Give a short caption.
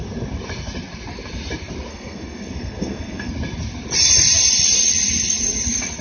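Train wheels squealing against the rails over a low rolling rumble of a train moving slowly through the station.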